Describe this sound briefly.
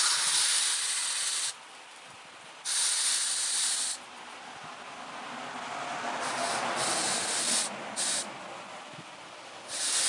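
Repeated scraping strokes of a machete blade being sharpened by hand, in separate stretches with short breaks.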